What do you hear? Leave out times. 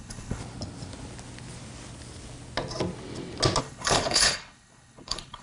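A few short metal clicks and clacks from steel hose-crimper parts being handled and set down.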